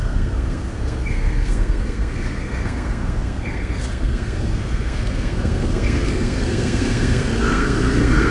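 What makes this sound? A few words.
crow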